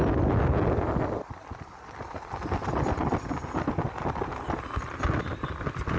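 Wind buffeting the microphone and road noise while riding in an open-sided auto-rickshaw, a rough rush with irregular thuds, loud for the first second and a half, then dropping and building back up.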